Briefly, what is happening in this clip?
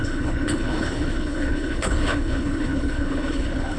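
Steady mechanical hum with a faint high whine running underneath, with scattered soft knocks and clicks.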